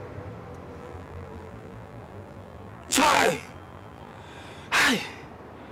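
A man crying out in distress twice, two short loud sobbing wails about two seconds apart, each falling in pitch.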